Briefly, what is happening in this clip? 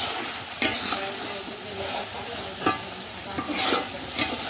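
Vegetables and chana dal sizzle steadily in a hot kadai while a spatula stirs them, scraping and knocking against the pan at irregular moments.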